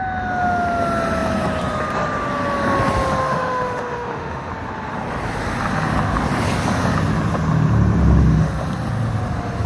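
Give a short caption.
Fire apparatus siren.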